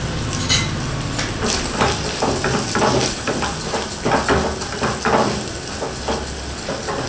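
Wooden spatula stirring and scraping frying food in a small non-stick pan: a sharp knock about half a second in, then strokes about twice a second over a faint sizzle.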